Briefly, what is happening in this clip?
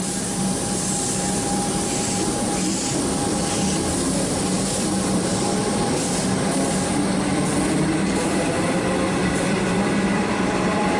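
Comeng electric suburban train at the platform, with a steady hum of its onboard equipment and held tones.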